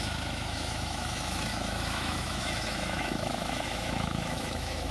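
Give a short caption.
Eurocopter EC135 police helicopter running on the ground, with a steady turbine whine and rotor noise from its twin engines, main rotor and fenestron tail rotor.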